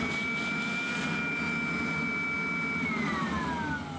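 Kirby Classic III vacuum cleaner's motor and metal fan running with a loud, high-pitched scream. About two and a half seconds in it is switched off and the whine falls steadily as the motor spins down. The owner says this scream is not the sound a Kirby should make.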